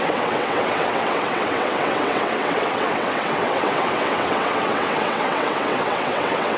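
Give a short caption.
Flash-flood water rushing over a rocky streambed: a loud, steady rush with no break.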